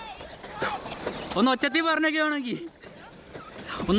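A person's voice giving long, drawn-out calls, each rising and then falling over about a second, one every three seconds or so, over a steady low hiss.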